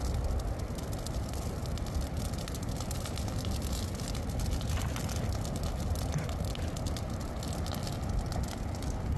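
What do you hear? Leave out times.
Dry grass and shrubs burning, with scattered sharp crackles and pops over a low steady rumble.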